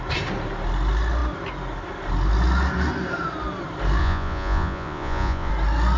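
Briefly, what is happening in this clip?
Caterpillar wheel loader's diesel engine running and revving as the machine drives off, with a whine that wavers up and down in pitch.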